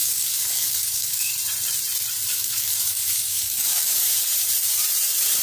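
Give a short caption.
Beef burger patties sizzling steadily on a hot barbecue griddle plate as a metal spatula presses them flat.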